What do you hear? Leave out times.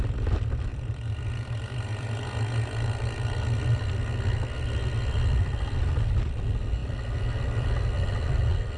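Steady low rumble of riding a gravel bike along a rough village lane: wind on the bike-mounted camera's microphone and the tyres rolling over cobbles and dirt, with a few short jolts.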